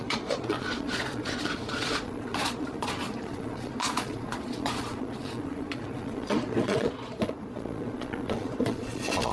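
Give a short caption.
Scraping and clinking as dried, crumbled seasoning is scraped off a metal baking sheet into a small blender cup, with knocks of the cup and its blade lid being handled.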